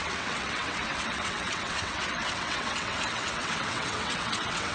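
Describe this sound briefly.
O gauge model trains running on the layout: wheels and rolling stock rattling on metal track, making a steady noise.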